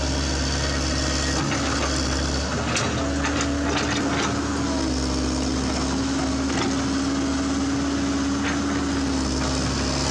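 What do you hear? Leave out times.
Komatsu PC130F excavator's diesel engine running under working load, its steady drone dipping and rising in pitch as the hydraulics take the strain of the arm and bucket. Scattered knocks and cracks from the bucket digging into soil and roots around a tree stump.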